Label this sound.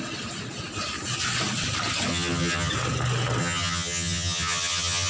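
vehicle engine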